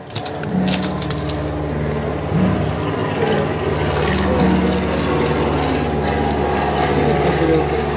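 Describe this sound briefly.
Steady low engine drone of a plane overhead.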